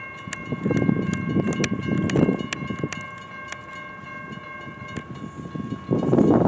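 Railroad grade-crossing bell ringing in quick repeated strikes, stopping about five seconds in. Two spells of low rumbling noise, about a second in and again near the end.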